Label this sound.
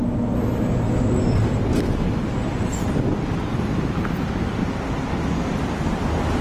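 road traffic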